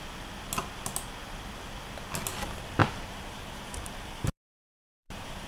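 Scattered sharp clicks of a computer mouse, some in quick pairs, over faint steady hiss, as cells are selected and a right-click menu is used to paste. The sound cuts out completely for under a second a little after four seconds in.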